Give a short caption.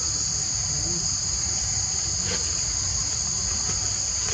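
Steady high-pitched insect chorus, a continuous two-toned drone, with a few light taps and clicks.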